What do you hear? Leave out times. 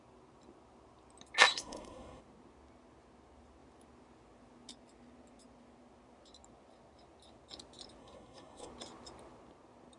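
Small metallic clicks and taps of tweezers and parts against a stripped Leica M3 camera body as its shutter speed control module is reassembled.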